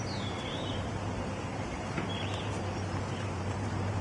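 A few faint, short bird chirps over a steady low background hum.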